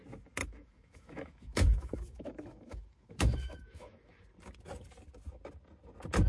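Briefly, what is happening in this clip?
Plastic dash trim clips snapping loose as an upper dashboard panel is pried up by hand.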